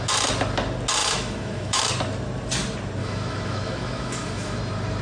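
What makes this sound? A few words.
clatter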